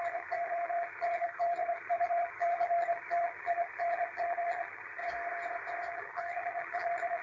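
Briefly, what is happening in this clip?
Hand-sent Morse code: a steady tone keyed in dots and dashes on a straight key, spelling out English plain-language text, heard as if on a shortwave receiver.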